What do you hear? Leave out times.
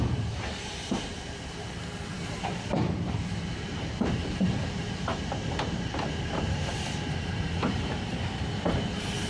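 Class 50 steam locomotive 50 3610-8 being turned on a locomotive turntable.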